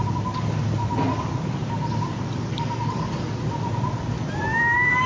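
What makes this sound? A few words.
monkey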